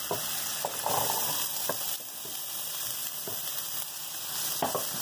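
Diced bell peppers going into hot oil and butter with garlic and chili, sizzling steadily, with a few sharp knocks of a wooden spatula against the pan as they are stirred.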